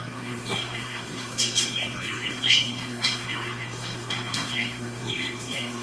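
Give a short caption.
Scarlet macaw making small chirps and clicks.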